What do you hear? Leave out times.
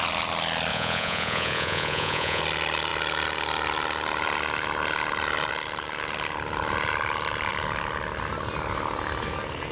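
Single-engine light propeller airplane taking off at full power.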